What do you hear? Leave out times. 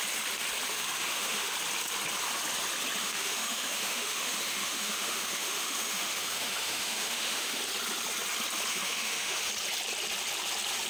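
Small rocky creek running and trickling over stones, a steady sound of flowing water.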